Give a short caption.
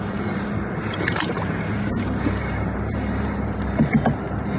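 Steady low hum of a boat motor running.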